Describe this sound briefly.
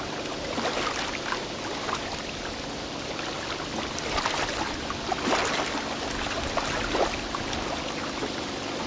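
River water splashing and rushing against the hulls, over a steady low engine hum from the vessels alongside the quay.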